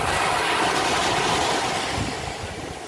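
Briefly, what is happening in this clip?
Small Mediterranean waves breaking on a sandy beach and washing up the shore.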